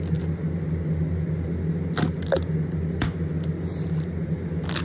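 Small toys and packages being handled and set down: a few sharp clicks and taps, the loudest a little past halfway, over a steady low hum.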